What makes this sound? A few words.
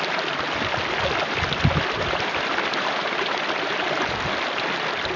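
stream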